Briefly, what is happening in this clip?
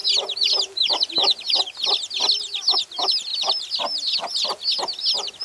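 A brood of chicken chicks peeping continuously, many high, downward-sliding peeps overlapping.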